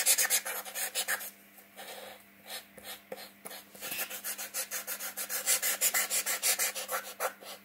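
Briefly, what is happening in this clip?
Blue felt-tip marker scratching on paper in rapid back-and-forth strokes as a letter is coloured in, with several short pauses between runs of strokes.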